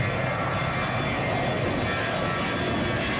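Jet engines of a twin-engine airliner flying low overhead: a loud, steady rushing noise with high whining tones, one of them sliding slightly lower in pitch near the end.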